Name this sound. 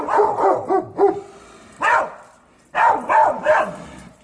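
dog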